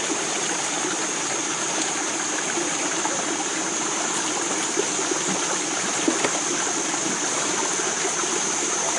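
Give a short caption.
Shallow river running over stones, a steady rush of flowing water.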